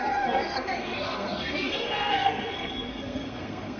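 Crowd chatter: many voices talking over one another as a group of people walks along together.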